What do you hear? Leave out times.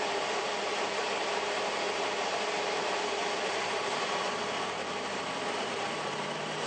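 Inside a 2002 Blue Bird CS school bus: the Cummins ISL9 inline-six turbodiesel idling under a steady whine from the heater blowers.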